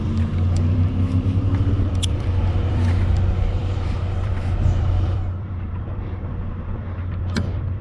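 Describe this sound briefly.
A steady low engine hum runs throughout.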